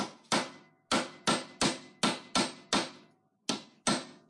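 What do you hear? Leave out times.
Hammer striking a pin punch to drive a pin out of an RC drive shaft clamped in a bench vise.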